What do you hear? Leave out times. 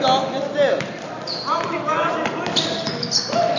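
Basketball game in a gym: a basketball bouncing on the hardwood court, with short high sneaker squeaks and indistinct shouting and chatter from players and onlookers, all echoing in the large hall.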